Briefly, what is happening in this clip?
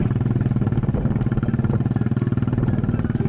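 Small motorcycle engine running steadily while riding, heard from on board, its pitch shifting a little now and then with the throttle.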